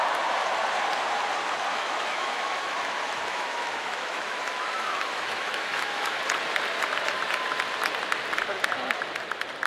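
Large audience applauding, the steady clapping breaking up into scattered single claps near the end.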